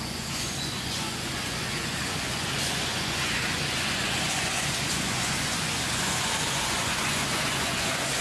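Steady vehicle-like noise: a constant low engine hum under a traffic hiss that swells about three seconds in.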